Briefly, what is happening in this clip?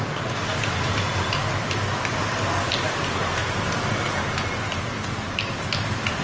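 Steady background noise of street traffic, with occasional short clicks and taps scattered through it.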